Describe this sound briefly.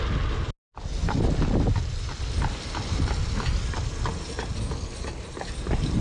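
Wind rumbling on a handlebar camera's microphone while cycling on wet roads.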